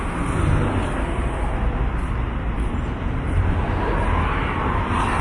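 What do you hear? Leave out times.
Road traffic on a city street: a steady hum of engines and tyres.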